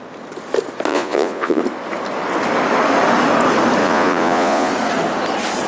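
A few sharp clicks and knocks about half a second in, then a passing car's tyre and engine noise that swells and slowly fades.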